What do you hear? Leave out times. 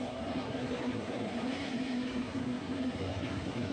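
Red Deutsche Bahn regional electric multiple unit passing close through the station, with wheel and rail rumble under a steady electric hum.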